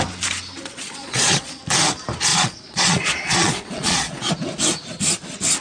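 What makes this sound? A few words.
rasp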